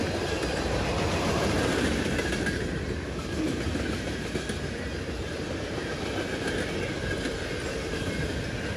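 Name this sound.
freight train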